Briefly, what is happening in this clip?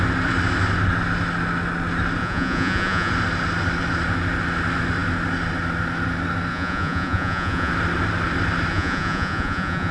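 Yamaha jet ski engine running at a steady pitch as the craft moves along calm water, with a steady hiss of water and wind over it.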